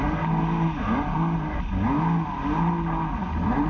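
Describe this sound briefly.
Jet ski engine running under way, its pitch rising and falling again and again as the throttle and hull load change, over rushing wind and water.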